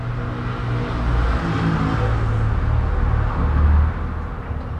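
A car driving past, its engine drone and tyre noise swelling to a loud peak in the middle, then cutting off suddenly at the end.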